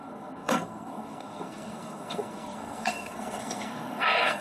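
A gas quick-disconnect fitting snapping onto the fermenter's gas-in post with one sharp click, a lighter click about two seconds later, then a short hiss near the end.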